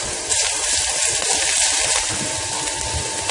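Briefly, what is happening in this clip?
Minced garlic sizzling in a spoonful of oil in a stainless-steel wok as it is stirred with a silicone spatula, being sautéed until fragrant.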